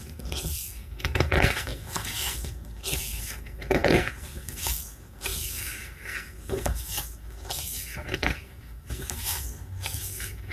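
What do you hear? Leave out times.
Pages of an album photo book being turned one after another.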